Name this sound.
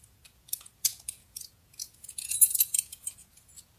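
plastic bag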